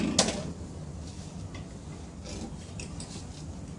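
Aluminium beer cans clattering onto concrete ground: two hard metallic knocks in the first half-second with a short ring, then a few light taps as the cans are handled.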